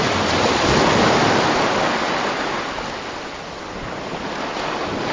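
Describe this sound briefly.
Ocean surf.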